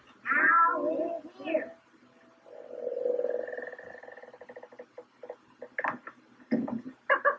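A door creaks open in one long, buzzing creak of about two seconds, followed by a few sharp knocks; children's voices are heard before and after it.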